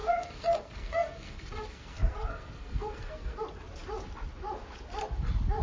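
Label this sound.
dog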